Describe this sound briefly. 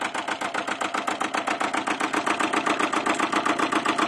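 Lister ST2 18 hp twin-cylinder air-cooled diesel engine running steadily.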